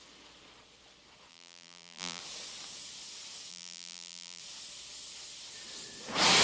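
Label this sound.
rocket engine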